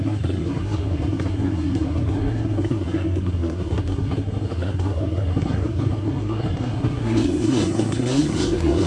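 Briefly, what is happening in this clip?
Yamaha Banshee two-stroke parallel-twin engine running at a fairly steady pitch under way.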